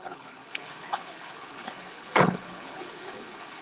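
Scattered sharp clicks and clinks of spoons and tableware at a meal table, with one louder knock about two and a half seconds in.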